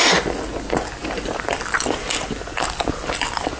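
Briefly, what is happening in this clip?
Close-miked eating sounds.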